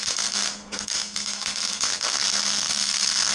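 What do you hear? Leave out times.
Wire-feed welder arc crackling and hissing steadily as a bead is run on a steel mower deck.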